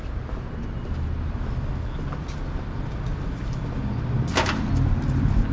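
Low, steady rumble of city street traffic, with a single sharp click about four and a half seconds in.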